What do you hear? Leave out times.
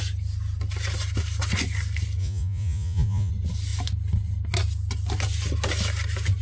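Folded cardstock being rubbed along its creases with a bone folder: soft swishing and rubbing of paper, with a few short taps as the card bases are handled and laid down.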